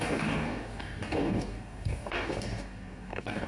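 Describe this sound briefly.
Paper cards being handled and set down on a cloth-covered table.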